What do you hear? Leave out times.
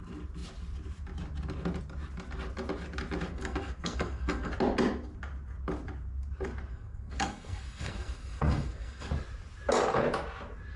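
Handling noise from fitting a diesel air heater's intake hose: scattered clicks, rubbing and knocks as a Jubilee clip is tightened round the hose, with a few louder thumps.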